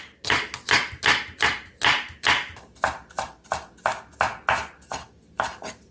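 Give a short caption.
Chef's knife chopping on a wooden cutting board.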